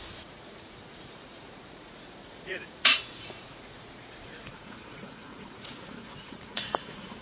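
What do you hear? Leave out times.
A flying disc striking a disc golf chain basket.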